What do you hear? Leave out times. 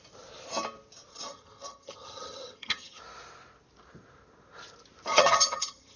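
Metal tools and parts clanking and clinking against each other in a string of separate ringing knocks.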